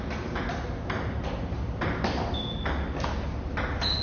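Table tennis rally: the ball clicks off the bats and bounces on the table in quick, uneven succession, about two hits a second. Two short high squeaks come in the middle and near the end.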